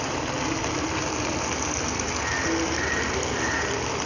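Mutton masala sizzling faintly and steadily in a nonstick pan. Near the end the sizzle grows louder as thick tamarind extract is scraped into the hot pan.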